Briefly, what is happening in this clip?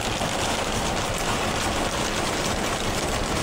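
Fritos corn chips pouring from their bag onto shredded cheese in a slow cooker.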